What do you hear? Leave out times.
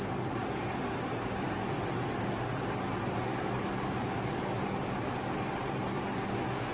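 A New York City subway train standing still with its doors open, its onboard equipment running. It makes a steady hum with two low tones over an even rushing noise.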